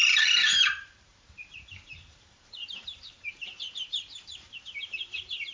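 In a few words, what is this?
rooster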